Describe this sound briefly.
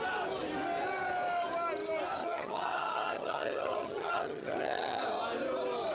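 A large crowd of many voices shouting together, loud and sustained.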